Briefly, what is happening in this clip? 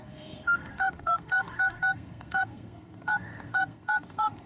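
Smartphone dialer keypad touch-tones (DTMF) as a phone number is dialed.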